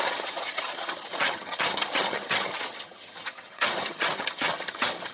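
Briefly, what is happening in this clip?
Carport canvas cover being tugged and fastened along the metal frame's top rail: rustling.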